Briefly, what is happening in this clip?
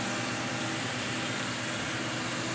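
Claas Lexion combine harvester running steadily while its unloading auger pours threshed oats into a trailer.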